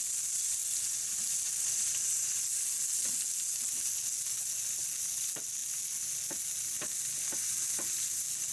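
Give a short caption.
Fatty pork slices sizzling steadily in a frying pan, a constant high hiss as the fat renders out, with scattered small pops and crackles of spitting fat.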